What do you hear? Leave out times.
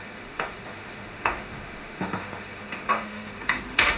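Footsteps of a man walking across a classroom floor.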